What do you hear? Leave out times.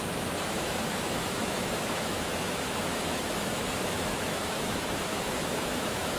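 Waterfall and a rocky mountain stream rushing steadily.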